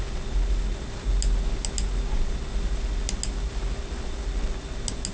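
Computer mouse clicking: about seven short, sharp clicks, several in quick pairs, over a low steady hum.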